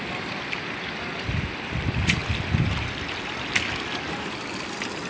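Steady rushing of running floodwater, with a few low rumbling bumps a couple of seconds in.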